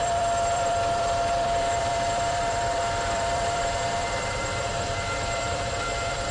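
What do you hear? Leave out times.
Upright vacuum cleaner running steadily, its motor giving a constant whine over a rushing of air.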